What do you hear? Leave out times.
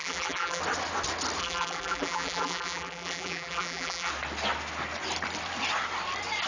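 Central Asian shepherd dogs wrestling, with panting and scattered short scuffling clicks.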